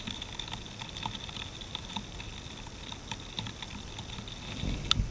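Small birds pecking at sunflower seeds on snow close to the microphone: faint, irregular little ticks and taps, sped up to double speed. Near the end comes a louder soft flutter with a sharp click as birds beside the camera fly off.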